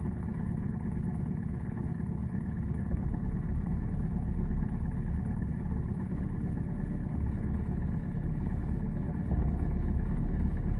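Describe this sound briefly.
Motorcycle engine idling steadily at a constant pitch, with a low rumble underneath.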